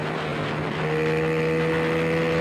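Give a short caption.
Yamaha Mio scooter with a fresh 58.5 mm big-bore cylinder block, its single-cylinder engine and exhaust heard while riding.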